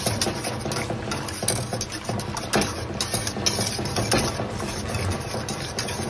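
Wire whisk stirring liquid in a stainless-steel pot, its wires clicking and scraping irregularly against the metal, over a steady low hum.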